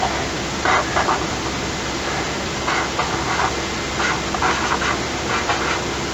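Felt-tip marker writing on paper: a string of short, faint strokes as letters are drawn out one after another.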